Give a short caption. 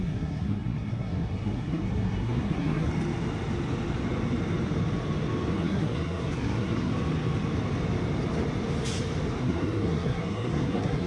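Electric airport train (a KAI Commuter electric multiple unit) rolling past close by: a steady rumble of wheels on the rails.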